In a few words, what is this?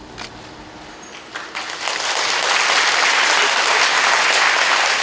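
audience applause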